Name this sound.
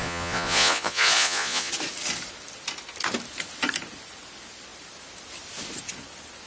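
brake piston tool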